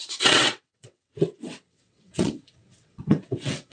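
Cordless drill driving a screw into a plywood drawer bottom for most of the first second, then stopping. After that come several separate light knocks and bumps of wood being handled.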